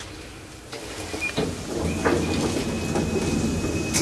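Hydraulic elevator's sliding doors closing with a few clicks and knocks, then a low hum and a steady high whine starting about halfway through as the pump motor starts.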